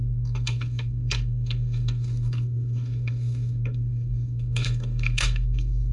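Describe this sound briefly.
Scattered clicks and taps of plastic printer parts being handled as the control panel is worked loose, over a steady low hum.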